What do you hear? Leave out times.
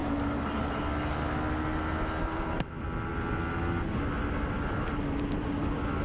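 Motorcycle engine under way at speed, its note climbing steadily.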